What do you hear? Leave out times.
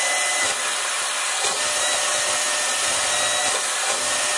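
A metal rod scraping and knocking inside a clogged bathroom floor drain, raking out hair and limescale.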